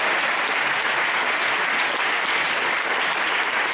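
Audience applauding, steady and loud.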